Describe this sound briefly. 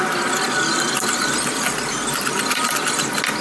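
Metal fork clinking and scraping against a ceramic bowl while picking up salad: scattered small clicks.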